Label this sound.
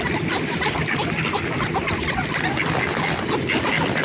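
duck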